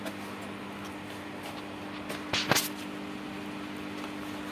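A steady low mechanical hum, with two or three sharp knocks about two and a half seconds in and a small click near the end.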